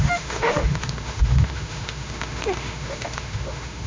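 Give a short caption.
Twelve-day-old puppies giving faint, short squeaks and whimpers, several cries falling in pitch.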